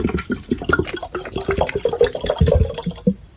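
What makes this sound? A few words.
pouring water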